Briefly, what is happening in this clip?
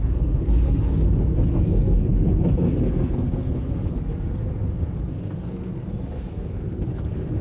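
Loaded autorack freight cars rolling past on the rails.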